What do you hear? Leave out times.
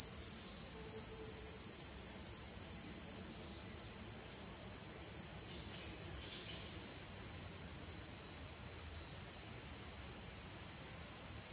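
Steady, high-pitched drone of an insect chorus, unbroken and even in level.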